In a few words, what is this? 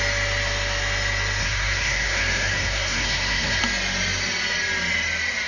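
tool grinder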